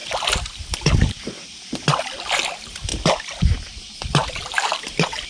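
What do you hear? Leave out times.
Water lapping against the hull of a small fishing boat.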